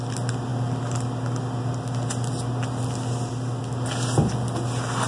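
Hands smoothing a rolled diamond painting canvas and its plastic cover sheet on a wooden table: soft rustling and light scratching, with one small knock about four seconds in. A steady low electrical hum runs underneath.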